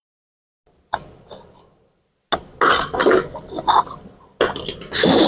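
A man's short breathy, throaty vocal noises, not words, in two bouts starting about two and a half and four and a half seconds in, after near silence and a single click.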